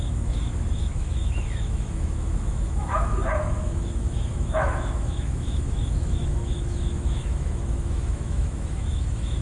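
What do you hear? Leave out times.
Insects chirping in runs of quick, evenly spaced high pulses that stop and start again several times, over a steady low rumble.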